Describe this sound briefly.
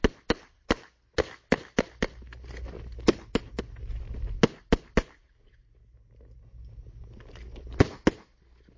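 Pistol shots fired in rapid strings of two to four while the shooter moves.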